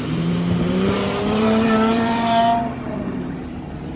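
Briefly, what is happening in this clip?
Car engine accelerating.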